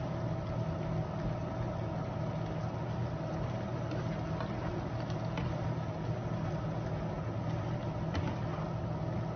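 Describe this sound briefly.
Kitchen tongs clicking and scraping now and then against a frying pan as green beans and ground beef are stirred, over a steady low hum.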